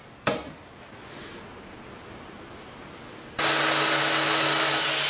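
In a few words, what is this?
belt sander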